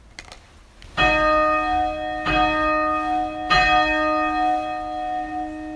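A sanctus bell struck three times, about a second and a quarter apart, each strike ringing on with a long, slowly fading tone. It is rung at the consecration, as the consecrated bread is raised.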